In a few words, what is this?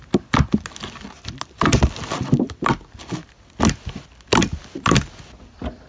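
slime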